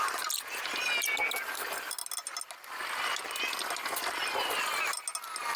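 Rusted exhaust pipe being twisted and worked in its seized slip joint at the muffler: short, high metal-on-metal squeaks and scattered clinks as the joint loosens.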